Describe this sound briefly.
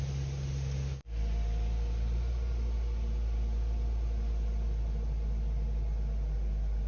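Car cabin noise while driving: a steady low rumble of engine and tyres on the road, heard from inside the car. It drops out for an instant at several points.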